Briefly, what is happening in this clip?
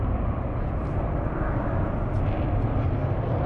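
Eurofighter Typhoon's twin turbofan jet engines at display power with afterburners lit: loud continuous jet noise, rough with frequent crackles, as the fighter flies its display overhead.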